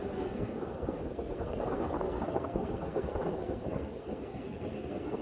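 Steady running noise of a heritage double-decker tram in motion, heard from its upper deck, mixed with wind buffeting a smartphone microphone.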